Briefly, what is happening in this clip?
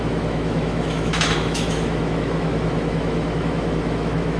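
Female eclectus parrot working her beak against the metal bars of her cage.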